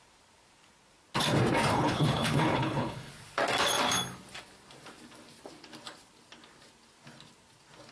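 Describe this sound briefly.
Metal clunking and clattering as a lathe chuck is levered with a pry bar in its jaws and worked off the headstock spindle.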